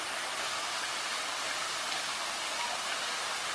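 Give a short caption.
Steady spray of water showering down and splashing into a shallow pool.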